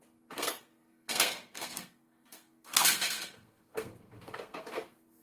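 Plastic housing of a CNY portable embroidery machine being handled and set down on a wooden workbench during disassembly: a series of clattering knocks and scrapes, loudest about one and a half and three seconds in.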